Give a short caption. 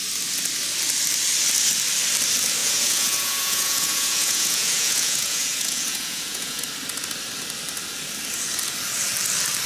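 N-gauge model trains, a Seibu 10000 series New Red Arrow and a Red Arrow Classic, running on canted double track: a steady, high-pitched rolling clatter of wheels on rail.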